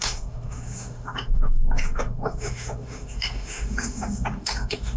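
Close-miked eating of a crispy, powder-coated fried chicken drumstick: irregular small crunches and chewing clicks.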